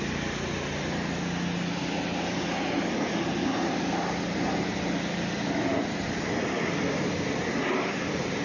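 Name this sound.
pressure washer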